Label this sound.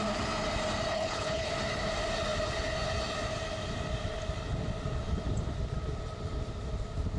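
train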